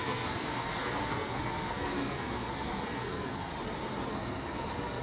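LNER intercity passenger train passing through the station: a steady rumble of wheels and running gear on the rails.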